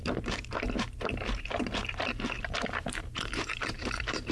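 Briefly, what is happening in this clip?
Close-miked chewing of crispy boneless fried chicken, with many crunches.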